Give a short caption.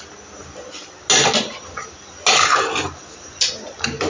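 Metal ladle knocking and scraping against the inside of a stainless steel stockpot while stirring soup. There are several sharp, irregularly spaced clanks among lighter clinks.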